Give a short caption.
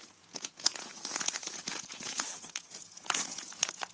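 Yellow padded mailing envelope being torn open and rummaged by hand: irregular paper crinkling, crackling and tearing.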